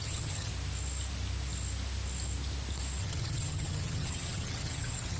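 Insects buzzing in a steady high-pitched drone, with a fainter insect call pulsing about three times every two seconds underneath.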